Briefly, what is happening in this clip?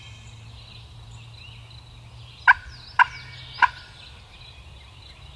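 Turkey calling in runs of short, sharp, evenly spaced notes.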